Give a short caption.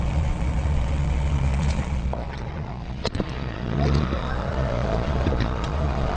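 Diesel semi-truck engine idling steadily, with a few light knocks over it.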